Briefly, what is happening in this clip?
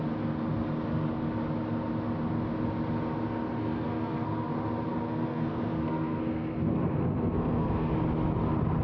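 Motorboat's engine running steadily at speed under the rush of water from the wake and hull.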